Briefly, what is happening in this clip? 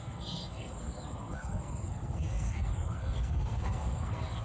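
Open-air rural ambience.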